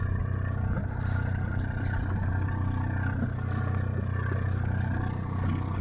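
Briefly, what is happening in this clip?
Party boat's engine running at a steady low drone, with an even hum and no change in speed.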